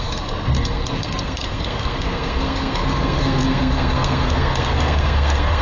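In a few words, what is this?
coffee beans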